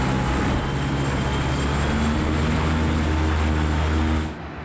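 Electric lift rotors of an Elroy Air Chaparral C1 hybrid-electric VTOL aircraft running at high power as power is ramped up for takeoff: a loud, steady propeller drone with a faint high whine. It drops off sharply near the end.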